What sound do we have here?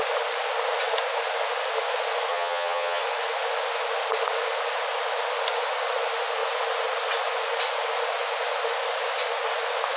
Sound effects > Animals
Recorded with TASCAM DR100mk2 +rode stereo mic. Night time field grasshoppers crickets
night, crickets